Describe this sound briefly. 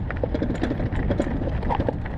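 Mountain bike rolling fast down a rough dirt trail: a steady rumble of wind and tyres with quick, irregular clicks and rattles from the bike jolting over bumps.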